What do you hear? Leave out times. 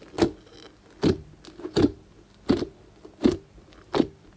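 Glossy slime with foam beads being stirred and folded with a spatula on a glass plate, giving dense rapid crackling and clicking.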